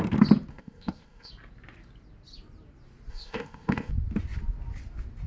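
Hollow plastic toy balls knocking against each other as they are handled in a styrofoam box: a quick cluster of knocks at the start, a single knock about half a second in, and a few more knocks past the middle. Small birds chirp in the background.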